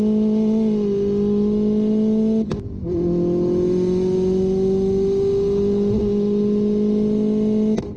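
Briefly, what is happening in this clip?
Big-turbo VW Jetta's engine pulling hard under acceleration, heard from inside the cabin.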